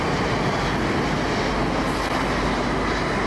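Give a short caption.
Airbus A330-303 airliner's twin turbofan engines on final approach.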